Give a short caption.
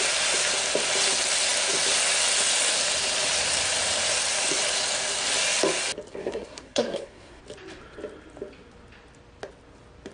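Diced onions and jalapeños hitting melted butter in a hot stainless steel pan, setting off a loud, steady sizzle.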